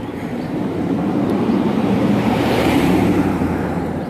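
A low vehicle hum under a rushing noise that swells to a peak about three seconds in and then eases off.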